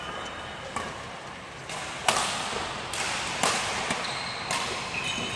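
Badminton rally: rackets striking a shuttlecock, a crisp hit every second or so, the sharpest about two seconds in. Court shoes squeak on the floor near the end.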